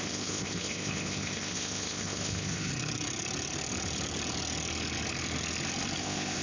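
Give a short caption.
A 1991 Johnson 20 hp two-stroke tiller outboard running steadily at speed, with water rushing and spraying from the propeller wash.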